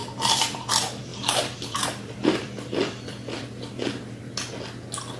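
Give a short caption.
Close-up eating of crispy deep-fried chicken skin.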